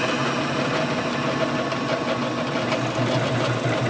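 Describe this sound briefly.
Drill press running steadily, its twist bit cutting a hole through a forged steel ladle handle.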